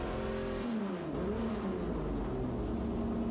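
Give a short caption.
Homemade V12 race engine running in the car, revved up and down over and over in throttle blips.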